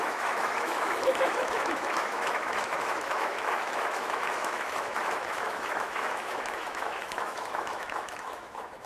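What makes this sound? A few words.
audience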